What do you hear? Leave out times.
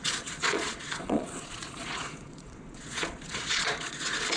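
Hands packing moist crab stuffing into a whole flounder in a thin disposable aluminum pan: scattered short, faint rustles and crackles as the pan flexes and the stuffing is pressed and scooped.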